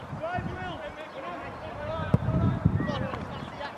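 Footballers' voices shouting and calling across the pitch, with one sharp thud of the ball being kicked a little past halfway.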